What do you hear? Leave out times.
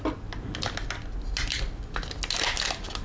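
Wrapper of a hockey card pack crinkling and crumpling as it is opened and handled.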